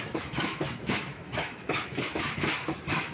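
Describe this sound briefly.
Freight train of open-top wagons rolling past close by, the wheels clattering rhythmically over the rail joints with a steady run of clicks and knocks.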